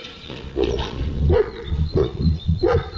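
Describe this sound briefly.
Young livestock calling.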